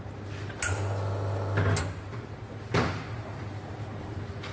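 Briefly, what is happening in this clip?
Knocks and clatter of items being handled behind a café counter.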